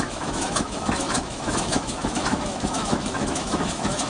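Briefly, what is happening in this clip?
1927 Atlas three-cylinder diesel tug boat engine running at a slow idle.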